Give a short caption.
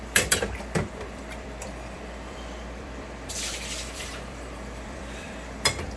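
A saucepan clanking against a dishwasher's tub and water splashing as standing water is scooped out by hand: the dishwasher does not drain and backs up with dirty water.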